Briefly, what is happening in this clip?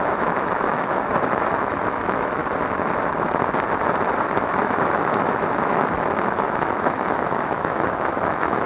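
Steady rain falling, a dense patter of many small drop impacts.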